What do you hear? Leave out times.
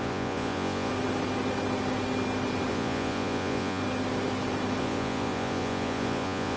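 Steady mechanical hum and hiss of running machinery.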